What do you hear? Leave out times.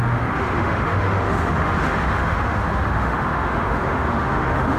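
Steady road traffic noise, a low rumble and hiss, with a few faint light clicks.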